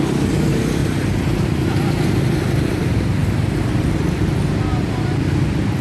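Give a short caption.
Motor traffic on a street, a steady low engine rumble.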